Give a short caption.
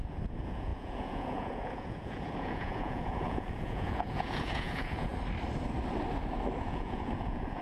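Wind rushing over a GoPro Hero3's microphone as the camera slides downhill, with the steady hiss and scrape of sliding over packed snow.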